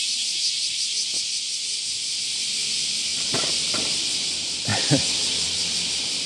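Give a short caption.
Dense chorus of many cicadas singing at once: a loud, steady, high-pitched shrill hiss with a fine rapid pulse running through it.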